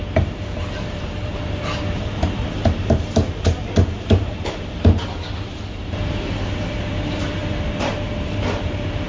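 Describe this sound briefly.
Chinese cleaver chopping through marinated goose on a thick round wooden chopping block: a few single strikes.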